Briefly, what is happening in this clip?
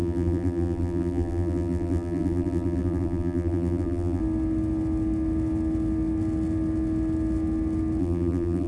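Cabin noise inside a Boeing 737-900ER, whose CFM56-7B engines run at a steady setting. Under a constant low rumble sits a single steady hum, with fainter higher tones above it.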